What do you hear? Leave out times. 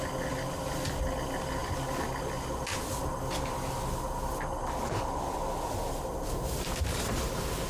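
Scattered soft knocks and thumps from someone handling a motionless man's clothing and body on a bed, over a steady low hum with a faint held tone.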